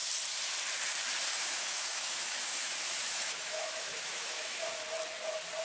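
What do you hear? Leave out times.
Garlic, ginger and sliced red chilies sizzling in hot oil in a nonstick frying pan, stirred with a wooden utensil that knocks against the pan now and then.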